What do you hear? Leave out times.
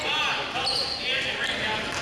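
A basketball bouncing on a hardwood gym floor during play, with players' voices calling out, echoing in a large gymnasium.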